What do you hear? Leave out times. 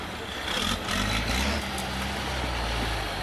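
Trial truck's engine labouring in a mud hole, revving up and easing off several times.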